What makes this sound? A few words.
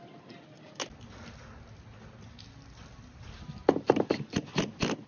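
scraping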